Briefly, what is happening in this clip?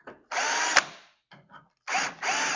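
Cordless drill spinning a 100-degree microstop countersink cutter into rivet holes in a metal bracket. It runs in a series of short trigger bursts, each spinning up and winding down.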